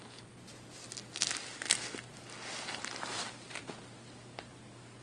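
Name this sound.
tissue paper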